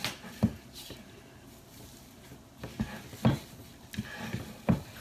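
Wooden spoon stirring a stiff, sticky dough in a wooden bowl, knocking against the bowl about five times, the loudest knock about three and a half seconds in.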